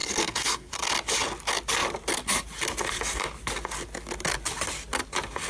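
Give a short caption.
Handheld scissors cutting through a sheet of paper.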